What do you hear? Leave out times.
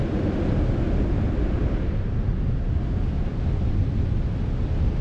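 Steady wind rumble buffeting the microphone of a camera mounted on the roof of a fire truck at highway speed, with the truck's road noise underneath.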